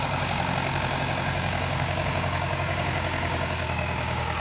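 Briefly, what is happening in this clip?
Ford farm tractor's diesel engine running steadily under load as the tractor drives over a pile of chopped corn, compacting it for silage.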